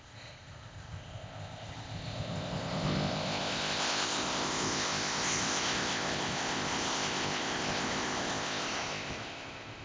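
Shinkansen bullet train passing through the station at close to full speed on the track beside the platform: a rush of noise that builds over a couple of seconds, holds loud for about six, then dies away, with a few short sharp knocks as the tail goes by.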